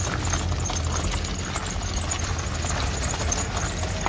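Stroller wheels rolling over a gravel path and footsteps crunching on the gravel, many small irregular ticks over a steady low rumble.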